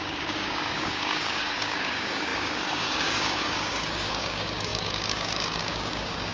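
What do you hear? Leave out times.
Piaggio P.180 Avanti's twin pusher turboprops running as it taxis.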